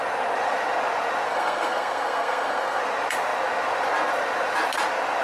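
Hot air rework gun blowing steadily, reflowing solder to seat a relay on a circuit board. A sharp click about three seconds in and a quick cluster of clicks near the end.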